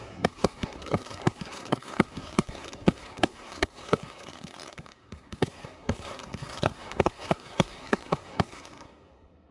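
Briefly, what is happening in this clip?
Consumer fireworks cake from a 1500-gram finale box firing a rapid barrage of launches and aerial breaks. The sharp bangs come in several waves, with short lulls between them, over a constant hissing wash.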